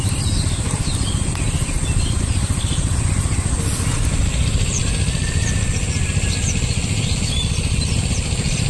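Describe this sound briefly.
Open-air rural ambience.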